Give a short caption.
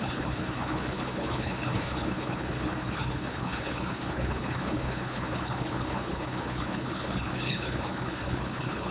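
Stick-welding arc crackling steadily as an electrode runs a vertical-up pass on a steel pipe joint, with a steady low hum underneath.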